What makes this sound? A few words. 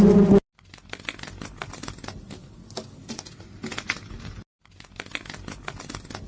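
wasp, toucan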